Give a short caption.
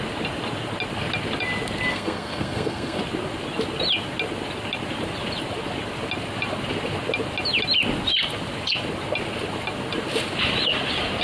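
Eurasian tree sparrows chirping.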